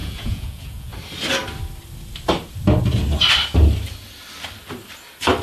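A sheet of Hardie cement board being handled and set against wooden wall studs: several knocks and scrapes, the loudest between about two and three and a half seconds in, with one more sharp knock near the end.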